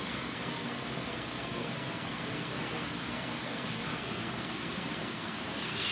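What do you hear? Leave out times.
Steady kitchen background noise: a constant low hum and hiss.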